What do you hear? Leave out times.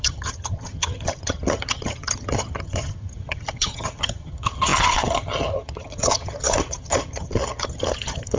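A person chewing and crunching hand-fed mouthfuls of rice and fried vegetables, with many small wet mouth clicks.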